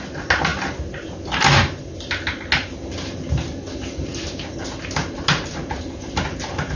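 A screwdriver turning Torx screws out of the plastic handle housing of a Paslode IM350 nail gun: scattered small clicks and scrapes of the tool and plastic, with one sharp knock about one and a half seconds in.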